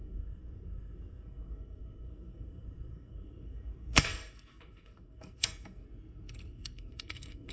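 A custom PCP air rifle in 5.5 mm firing once: a single sharp crack about four seconds in, with a short ring after it. Its air cylinder is nearly down to the low end of its pressure. A few lighter clicks follow over the next few seconds.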